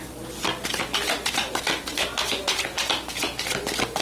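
A deck of tarot cards being shuffled by hand: a quick, irregular run of soft card flicks and clicks.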